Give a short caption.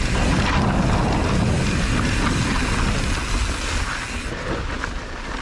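Mountain bike rolling fast down a dry, rocky dirt trail: tyre roar and scattered clicks from the bike over the ground, mixed with wind buffeting the microphone.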